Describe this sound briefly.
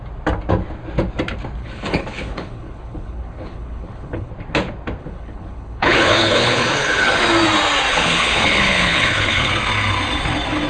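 A Porter-Cable biscuit joiner cutting biscuit slots in the edge of a hardwood tabletop.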